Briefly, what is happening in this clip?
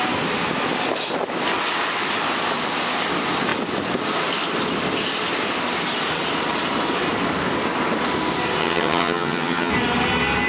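Volvo EC480DL crawler excavator's diesel engine and hydraulics running steadily under load as it digs and swings buckets of earth and rock.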